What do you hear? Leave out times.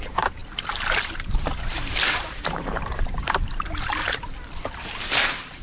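Muddy water sloshing and splashing as a plastic bucket scoops and tips water out of a shallow field puddle, with two louder splashes. The pool is being bailed out to get at the fish.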